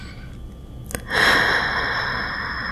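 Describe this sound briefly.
A woman's slow, soft breathing close to the microphone.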